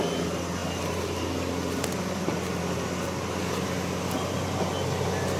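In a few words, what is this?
skidder engine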